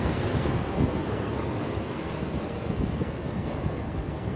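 Sea surf breaking and washing around in the shallows, a steady rushing of waves.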